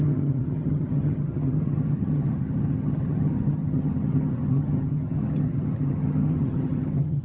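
Steady road and engine noise heard from inside a moving car, with a brief drop in level near the end.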